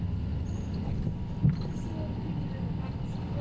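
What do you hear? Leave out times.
Inside a moving Mercedes-Benz Citaro C2 K city bus.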